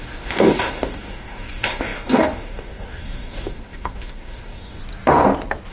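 Tableware at a meal: a handful of separate clinks and knocks of cutlery, plates or glasses, the loudest about five seconds in.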